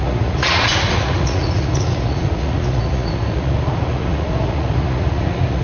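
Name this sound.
baseball bat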